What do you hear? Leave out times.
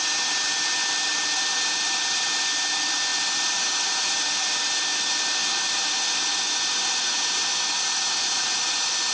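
High-speed spindle of a dual-spindle CNC router running as its bit grooves and cuts 5 mm aluminium composite panel: a steady high-pitched whine over a constant hiss, at an even level throughout.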